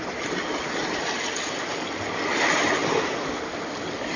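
Small sea waves washing over a pebble shore and lapping against the rocks, a steady wash that swells briefly about halfway through.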